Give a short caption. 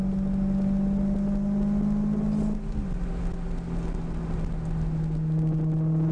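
A supercharged E92 BMW M3's V8 engine heard from inside the cabin while driving through curves, over a low road rumble.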